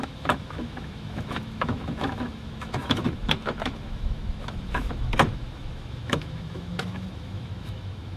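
Hard plastic clicking, knocking and rattling as the BMW E39's auxiliary fan shroud is pushed and worked into place around the fan, in irregular bursts that are loudest a little past the middle. A low steady rumble runs underneath.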